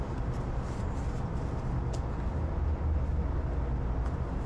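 Steady low rumble of outdoor background noise, with a faint click about two seconds in.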